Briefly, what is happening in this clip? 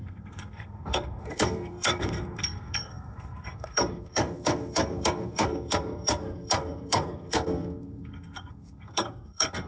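Steel chisel struck with a hammer to drive a bearing race out of a Toyota Land Cruiser 80 Series front steering knuckle: sharp metallic taps with a brief ring.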